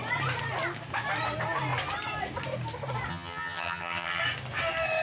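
Hens clucking and calling in a coop, with a louder, longer call near the end.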